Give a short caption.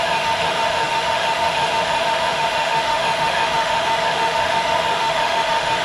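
Metal lathe running.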